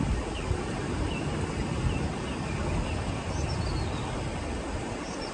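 Wind gusting over the microphone in a low, uneven rumble, with faint, repeated short bird chirps. Two quick falling bird phrases come higher up, about three and a half and five seconds in.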